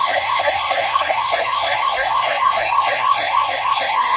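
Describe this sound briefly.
Fire engine siren sounding a rapid yelp.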